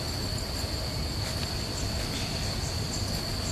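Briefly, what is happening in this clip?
Steady, high-pitched drone of insects.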